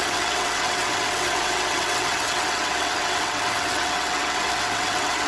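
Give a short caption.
A 1954 Shopsmith running steadily in drill-press mode, a constant motor hum with a clear steady whine, as a Forstner bit bores into wood.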